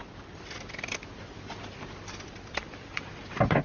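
Pinking shears cutting through fabric seam allowances in faint, scattered snips, then two loud clacks close together near the end.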